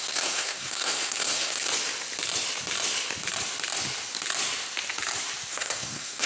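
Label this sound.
firework cake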